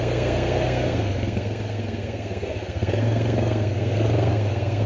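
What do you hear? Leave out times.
Yamaha Grizzly 450 ATV's single-cylinder engine running while riding.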